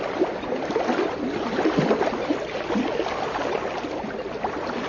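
Water gently lapping and trickling: a steady wash of noise dotted with many small gurgling ticks.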